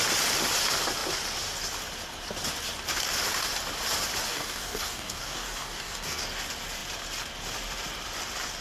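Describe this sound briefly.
Plastic wrap and cardboard rustling and crinkling in irregular bursts as they are pushed aside and rummaged through by hand.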